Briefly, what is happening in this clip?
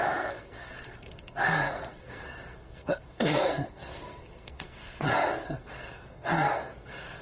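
Mountain bike rattling and clattering over rocky trail.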